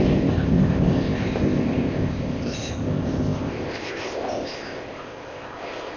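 Freight cars of a Norfolk Southern mixed freight train rolling past close by, steel wheels rumbling and rattling on the rails. The rumble is loudest at first and eases off about three and a half seconds in.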